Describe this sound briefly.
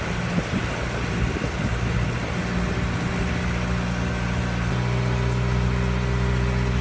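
A sightseeing tram's engine running steadily, heard from on board; its tone steps up and down a few times as it changes speed.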